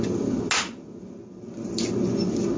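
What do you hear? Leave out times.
Wooden mallet striking the back of a hatchet to drive it down through a short firewood log, splitting slabs off its sides.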